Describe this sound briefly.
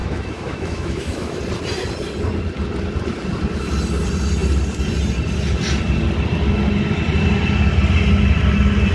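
A freight train rolling past at close range.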